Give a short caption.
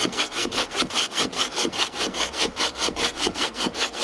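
Bahco Laplander folding saw cutting through a dead log with rapid, even rasping strokes.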